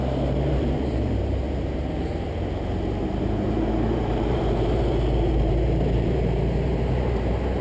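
Cars driving through a hairpin bend one after another, a modern hatchback and then a classic sports coupé. Their engine notes drop early on and then climb, loudest a little past halfway as the coupé comes through.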